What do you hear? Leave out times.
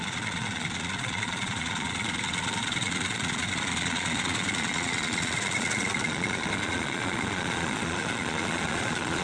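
Combine harvester running steadily while cutting wheat, its engine and threshing machinery giving a continuous loud drone.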